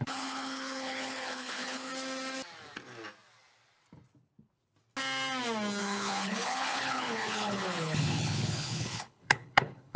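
Corded power saw cutting wood: a steady motor whine that sags and wavers in pitch as the blade bites. It runs in two spells with a short gap between. A few sharp knocks and clatters follow as the cut wood is worked loose.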